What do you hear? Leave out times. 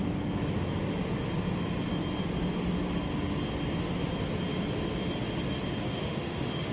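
Ship's engine-room machinery running: diesel engines, centrifugal oil purifiers and pumps together make a loud, steady noise, with a low hum and a thin high whine over it.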